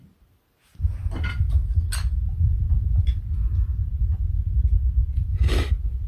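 A person eating fried tempura close to the microphone: after a second of quiet, a steady run of low rumbling bumps with a few short crisp crunches, the loudest nearly five and a half seconds in.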